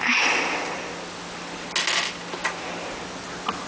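A short hissing breath close to the microphone about a quarter second in, followed by a few light clicks of plastic LEGO pieces being handled.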